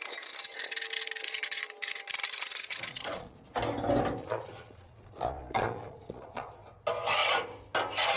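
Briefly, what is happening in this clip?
Hand scraper scraping caked grass clippings and dirt off the underside of a rusty steel mower deck.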